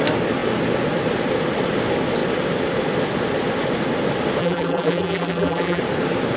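Packaged air-conditioning unit running steadily with its newly replaced compressor: an even rush of the condenser fan and compressor, running normally after start-up.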